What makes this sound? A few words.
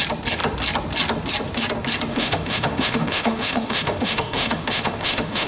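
ratchet wrench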